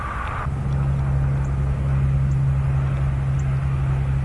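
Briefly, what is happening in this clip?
Highway traffic.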